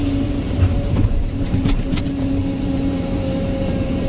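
Kobelco SK excavator's diesel engine and hydraulics running under load, heard from inside the cab as the bucket digs into the soil: a steady low rumble with a constant hum, and a few sharp clicks about two seconds in.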